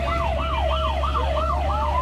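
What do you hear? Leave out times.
Fire-and-rescue vehicle sirens.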